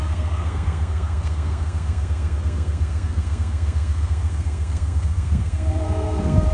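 Steady low rumble of a ferry under way, its engines and wind buffeting the microphone on the open deck. A faint held tone of several pitches sounds for about a second near the end.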